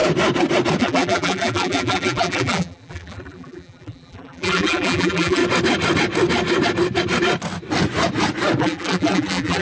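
A hand saw cutting through a human skull in quick, even back-and-forth strokes, about five a second. It goes in two runs, with a pause of nearly two seconds between them.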